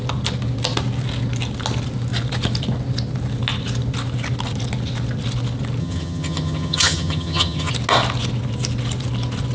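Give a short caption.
Hands stretching, folding and kneading glossy, sticky slime, giving scattered wet clicks and pops.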